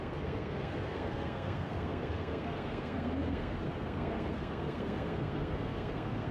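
Steady city ambience on a riverbank: a continuous hum of traffic with faint voices, swelling briefly about three seconds in.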